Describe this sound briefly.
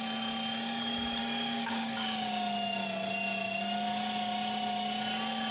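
LEM Mighty Bite electric meat grinder running steadily while grinding deer meat.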